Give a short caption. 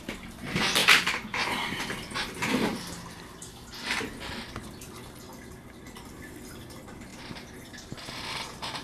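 Handling noises.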